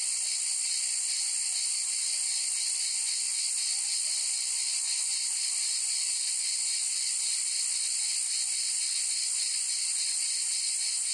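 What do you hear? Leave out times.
Dense, steady high-pitched insect chorus: a continuous buzzing hiss with a fine rapid pulse.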